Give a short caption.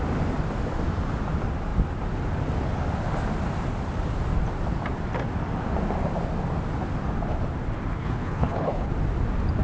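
Steady wind noise buffeting the microphone of a camera carried on a moving bicycle, over the hum of car traffic on the bridge roadway.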